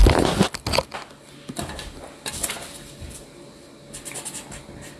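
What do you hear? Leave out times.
Hands pressing, patting and sliding raw chicken cutlets on a plastic cutting board.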